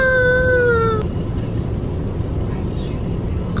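A woman's drawn-out, high-pitched 'ahh' of alarm that falls in pitch and ends about a second in, followed by a steady low rumble inside a car cabin.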